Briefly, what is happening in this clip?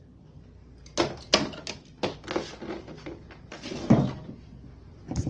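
Scattered sharp clicks and knocks of a small circuit board and tools being handled on a workbench: a couple of single clicks early.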